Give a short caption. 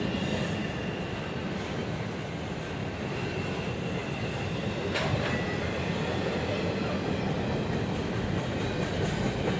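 Intermodal freight cars of a CSX train rolling past: a steady rumble of steel wheels on rail, with a few sharp wheel clacks and a faint high wheel squeal at times.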